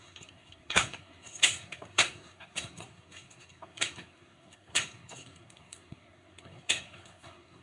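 Scattered sharp clicks and taps of hands handling wires and a ceiling rose fitting, with a quicker run of clicks near the end.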